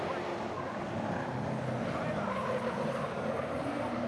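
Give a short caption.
A pack of V8 saloon race cars lapping a dirt speedway oval, engines revving up and down in repeated rises and falls as they go through the corners, with occasional tyre skid noise.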